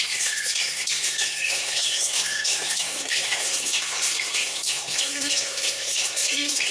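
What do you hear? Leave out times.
Water dripping and splashing onto wet rock: a dense, steady patter of drops with short pitched plinks among them.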